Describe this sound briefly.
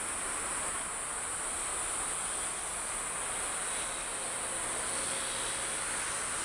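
Boeing 787-10 airliner's jet engines running at taxi power as it moves onto the runway.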